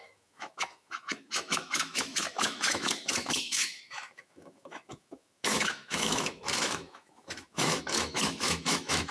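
Hand wood saw cutting through 110 mm plastic drainage pipe: quick back-and-forth strokes, several a second, in three runs with short pauses about four seconds in and about seven seconds in.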